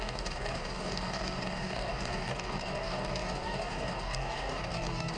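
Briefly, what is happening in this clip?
Racing go-kart engine running at speed, heard from the kart itself.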